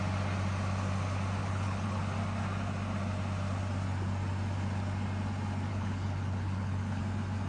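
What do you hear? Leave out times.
Bulldozer's diesel engine running steadily, a deep even hum that holds one pitch with no revving.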